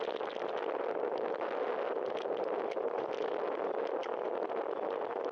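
Steady rushing noise of a bicycle riding on wet pavement, tyre hiss mixed with wind on the microphone, with scattered faint ticks.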